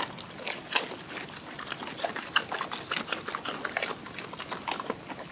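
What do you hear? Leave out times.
Huskies chewing raw carrots: a run of irregular, crisp crunches.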